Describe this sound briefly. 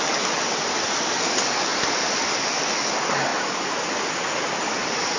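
Steady rush of river current over a rocky run.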